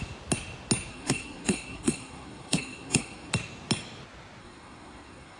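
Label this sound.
hammer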